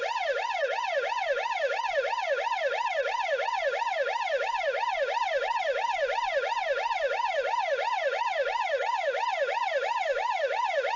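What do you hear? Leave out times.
Russian police siren in a fast yelp.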